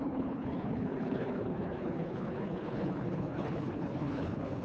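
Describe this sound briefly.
Jet noise from a climbing Airbus A330-300's Rolls-Royce Trent 700 turbofans as it passes overhead. A loud, steady rush with engine tones sliding gradually down in pitch as the aircraft goes by and away.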